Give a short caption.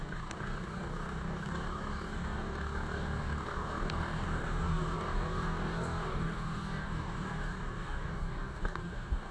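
Kart engine running hard on track, heard onboard.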